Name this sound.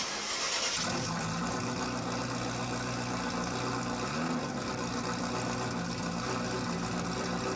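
car engine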